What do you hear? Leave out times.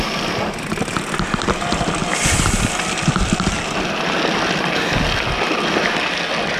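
Haibike XDURO electric mountain bike rolling down a dirt singletrack: steady tyre noise on loose dirt with frequent small knocks and rattles from the bike. Wind buffets the microphone in low gusts.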